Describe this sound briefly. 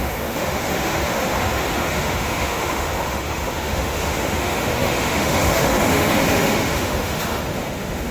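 Ocean surf breaking and washing up a sandy beach around dark rocks.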